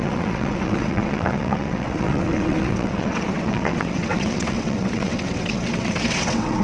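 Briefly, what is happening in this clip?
JCB backhoe loader's diesel engine running steadily under load as the backhoe digs a trench in soil and rock. Sharp knocks and clanks come now and then as the bucket strikes and scrapes stones.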